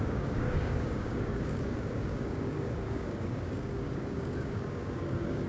Mimet, France - sous le pylone
7 May 2017, ~09:00